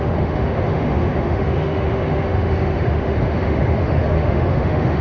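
Steady low rumble with a faint even hum: the background noise of a busy railway station concourse.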